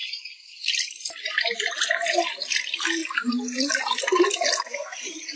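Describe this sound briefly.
Tap water running into a concrete sink and splashing over hands as they rinse and rub wild mushrooms under the stream.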